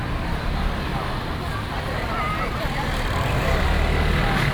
Daya Rd., Daya Dist., Taichung City - walking in the traditional market
traditional market, traffic sound, vendors peddling, Traditional market area, Binaural recordings, Sony PCM D100+ Soundman OKM II
Daya District, Taichung City, Taiwan, 19 September 2017, 12:18